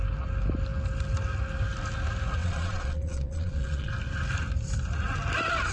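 Electric drivetrain of a Capo CD1582X Queen RC rock crawler whining steadily as it creeps over a boulder, getting louder about five and a half seconds in, with a low rumble underneath.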